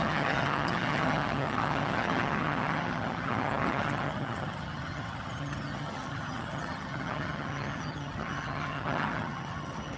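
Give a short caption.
Cat tracked excavator with a demolition grab running steadily while it tears at a building, with the crashing and scraping of metal sheeting and brick rubble being pulled down.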